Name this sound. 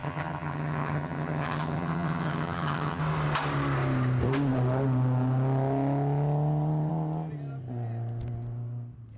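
car engine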